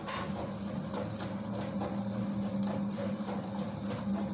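Homemade stainless-steel dough mixer running, its motor humming steadily as the hook kneads donut dough in the metal bowl, with a few scattered soft knocks.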